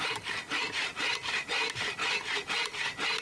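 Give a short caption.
Agawa folding bow saw cutting through a log of dry hophornbeam (ironwood), with steady, even back-and-forth rasping strokes of the blade in the hard wood.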